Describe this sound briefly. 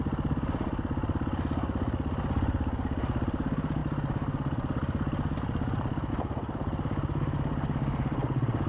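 KTM EXC-F 350 four-stroke single-cylinder enduro engine running steadily under load over a rocky trail climb, heard close from an onboard camera.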